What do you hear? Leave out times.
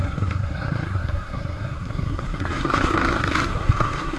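A KTM dirt bike's engine running as it rides a rough dirt trail, its note rising and falling with the throttle, with the bike clattering over the ground.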